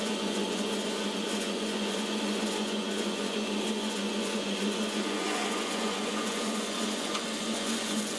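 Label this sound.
band saw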